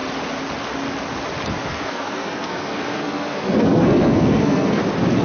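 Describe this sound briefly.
Thunderstorm: steady rain with two rolls of thunder.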